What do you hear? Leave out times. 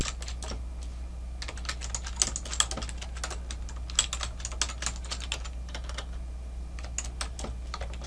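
Typing on a computer keyboard: runs of quick key clicks broken by short pauses, over a steady low hum.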